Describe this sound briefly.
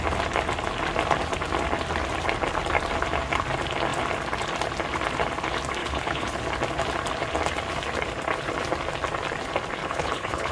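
Spicy soft-tofu stew bubbling in a pot: a steady hiss thick with small pops and crackles.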